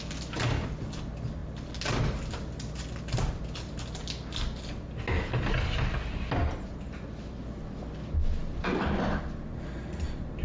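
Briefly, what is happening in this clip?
Irregular clicks, light knocks and rustling as small objects are handled and put away during cleanup.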